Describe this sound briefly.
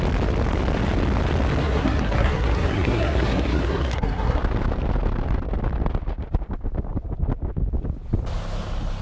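Heavy wind buffeting on a camera mounted outside a Peugeot 306 turbodiesel, with the engine pulling hard underneath.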